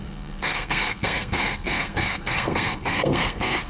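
Clear coat sprayed in quick short bursts, about three a second, starting just under a second in, as coats go onto freshly white-painted motorcycle frame brackets.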